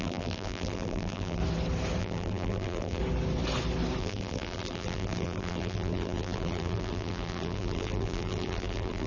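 A boat engine running steadily: a low rumble with a constant hum.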